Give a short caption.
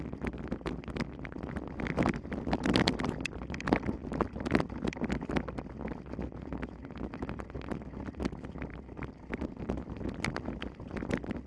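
Wind buffeting the microphone, with a constant stream of small knocks and rattles throughout.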